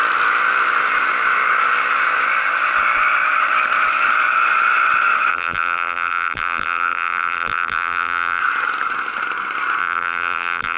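80cc two-stroke motorized-bicycle engine running steadily under way, a continuous noisy drone. Several sharp clicks or rattles come in pairs and groups past the middle and again near the end.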